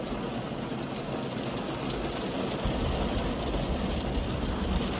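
Heavy rain falling on a car, heard from inside the cabin as a steady hiss. A low rumble sets in about halfway through.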